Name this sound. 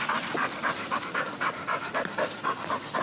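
dog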